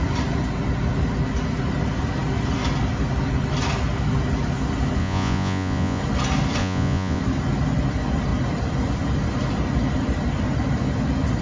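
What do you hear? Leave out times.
Engine of the truck-mounted crane running steadily while it lifts a load of drywall, with a few faint clicks and knocks.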